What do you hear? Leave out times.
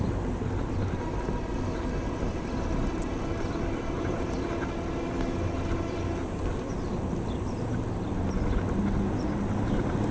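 Bicycle riding on city pavement, with a steady rumble of wind on the microphone and tyre noise from the road.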